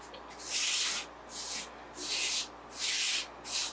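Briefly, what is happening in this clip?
Hands rubbing all-purpose flour into the dampened surface of a proofed sourdough loaf.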